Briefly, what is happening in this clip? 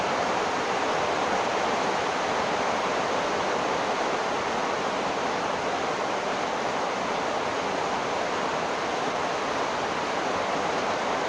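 Heavy rain pouring down: a steady, even hiss.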